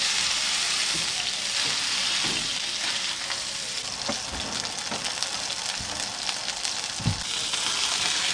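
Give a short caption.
A ground-beef smash burger sizzling in a very hot stainless-steel frying pan, with a few knocks against the pan.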